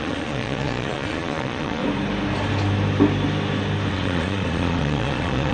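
Front-loading washing machine running with its drum turning slowly on wet laundry: a steady low motor hum, with a single brief knock about three seconds in.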